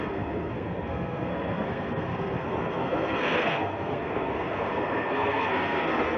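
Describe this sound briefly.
A České dráhy passenger train running past the platform, its wheels rumbling steadily on the rails.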